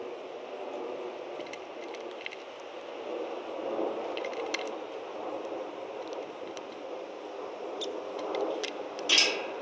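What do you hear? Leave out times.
Red-winged blackbird pecking at sunflower seeds and peanuts on a wooden feeder board right by the microphone: scattered sharp taps and cracks of beak on seed shells and wood.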